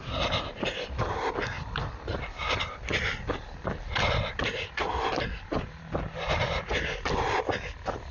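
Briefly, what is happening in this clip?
A runner's footsteps and breathing picked up by a hand-held phone, with knocks and rubbing from the phone itself.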